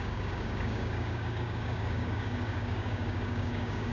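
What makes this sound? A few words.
tractor engine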